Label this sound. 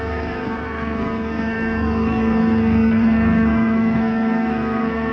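baler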